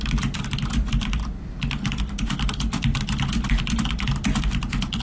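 Fast typing on a computer keyboard: a dense run of key clicks, with a short pause about one and a half seconds in.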